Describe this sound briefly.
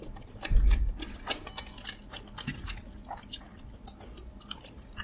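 Chewing of soft, moist steamed dumplings, with wet mouth sounds and irregular small clicks.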